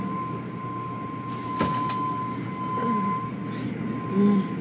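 Automatic car wash tunnel machinery running, heard from inside a car: a steady hum under a constant high whine, with brief hissing bursts and a sharp knock about two seconds in.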